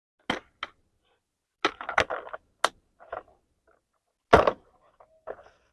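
Hard plastic pencil boxes being handled: a lid clicking shut and the boxes knocked and set down. It is an irregular series of sharp clicks and taps with a short cluster about two seconds in and the loudest knock about four and a half seconds in.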